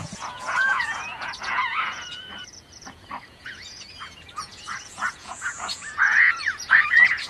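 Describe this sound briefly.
Wild field sound of a big cat growling.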